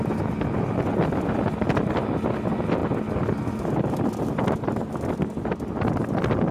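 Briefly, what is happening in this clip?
Small motorboat's engine running steadily under way, with wind buffeting the microphone.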